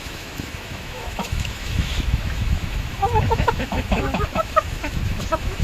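Italian (Leghorn) hens clucking, a quick run of short, low calls that fills the second half, over a low rumble.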